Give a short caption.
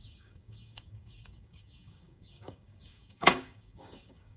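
Scattered clicks and taps of a small metal hand tool and tiny earbud parts being worked and set down on a wooden bench.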